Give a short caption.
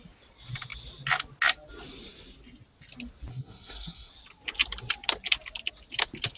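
Typing on a computer keyboard.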